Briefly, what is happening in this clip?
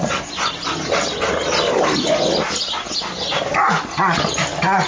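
Several rottweilers giving short, repeated yips and barks as they crowd over a brick toy, with scuffling and scraping in the dirt among the calls.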